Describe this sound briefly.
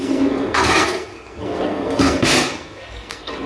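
Kitchen cabinet drawers and a corner carousel pull-out being opened and closed, their runners sliding and the fronts and baskets knocking shut.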